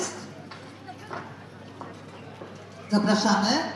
Jana Kilińskiego, Białystok, Poland - (127 BI) Unknow fair
Binaural recording of an unknown fair or festival.
Recorded with Soundman OKM on Sony PCM D100